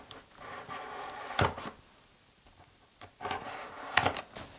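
A small pocket knife slitting the seals on a cardboard box: faint scraping of the blade in two passes, each with a sharp click.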